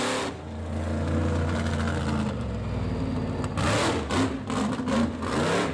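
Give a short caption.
Monster truck engines revving hard, the pitch rising and falling again and again, with several loud surges of throttle.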